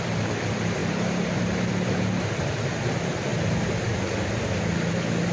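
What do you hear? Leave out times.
Steady rushing of a large river.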